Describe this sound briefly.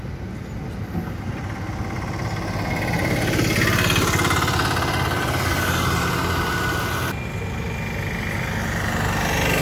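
Road traffic going by.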